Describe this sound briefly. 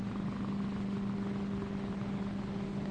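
Water rushing and churning over a low weir, under a steady low mechanical hum.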